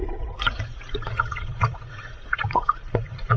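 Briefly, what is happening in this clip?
Muffled underwater sound picked up by a camera held beneath a river's surface: gurgling and bubbling.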